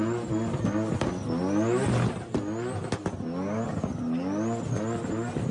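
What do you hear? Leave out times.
Nissan Skyline R32 GT-R's twin-turbo straight-six idling.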